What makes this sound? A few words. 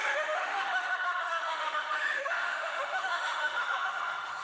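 laughter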